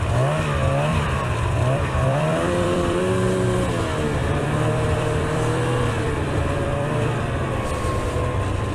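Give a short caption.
Snowmobile engine running under way on a trail, its pitch rising and falling again and again as the throttle is worked.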